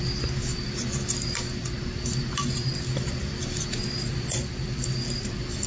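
Small 3D-printed plastic parts being handled and fitted together, giving faint, scattered clicks, with one sharper click about four and a half seconds in.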